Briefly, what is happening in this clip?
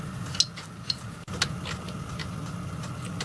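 Metal tools and parts clinking and knocking as a small piston is set in a lathe's three-jaw chuck with the chuck key and a tool holder is handled, over a steady low hum.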